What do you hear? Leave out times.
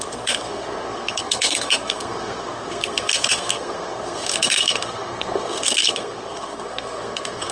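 Cherry quartz slab being pressure-flaked with a hand-held flaker: sharp clicks as small flakes snap off the edge during final shaping, about a dozen at irregular intervals.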